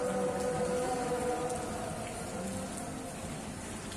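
Shallow sea water lapping and splashing among rocks, a steady noisy wash. A faint steady hum sits under it in the first half and fades.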